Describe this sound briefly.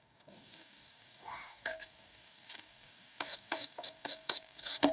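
Freshly ground shallot and garlic sizzling in hot oil in a pan, stirred with a spatula.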